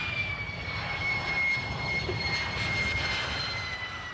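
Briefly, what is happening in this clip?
F-16 fighter jet engine during the takeoff run.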